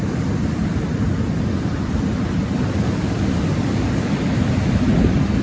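Sea surf breaking and washing up a pebble beach: a steady low rush of waves, swelling slightly about four and a half seconds in.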